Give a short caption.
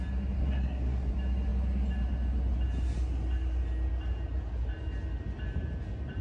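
BNSF freight trains passing close.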